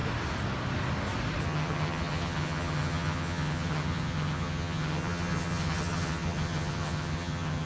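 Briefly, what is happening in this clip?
Steady street traffic: cars and motor scooters driving past, a continuous low engine-and-tyre rumble.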